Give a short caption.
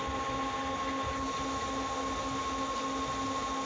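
Sound Standard CA20 power amplifier switched on with a click.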